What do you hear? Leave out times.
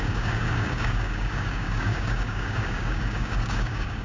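Mercedes-Benz W126 on the move at a steady pace: an even engine drone with road and wind noise over it, no revving or gear changes.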